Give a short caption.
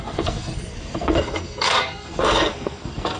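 Irregular clanks, clicks and knocks of metal parts being handled as a replacement condenser fan motor and its steel mounting plate are worked into place on the fan grille of a heat pump's top.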